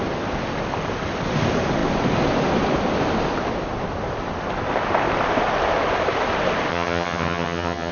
鐵堡, Nangan Township - On the rocky coast
Sound wave, On the rocky coast
Zoom H6 +Rode NT4